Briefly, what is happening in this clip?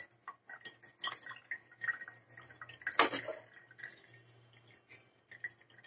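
A steel spoon pressing and scraping a wet mixture through a plastic strainer, with irregular clicks and taps of the spoon against the strainer and liquid dripping onto a steel plate below.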